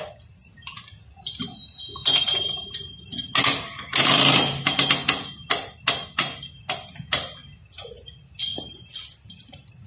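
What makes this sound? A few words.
insect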